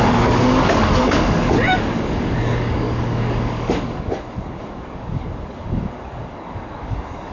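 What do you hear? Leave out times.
Passenger trains at a station. A Class 170 Turbostar diesel unit runs with a steady engine hum.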